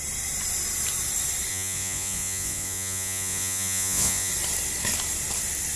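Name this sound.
tap water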